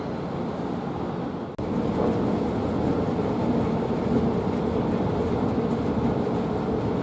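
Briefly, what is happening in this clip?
Madrid Metro series 3000 train at the station.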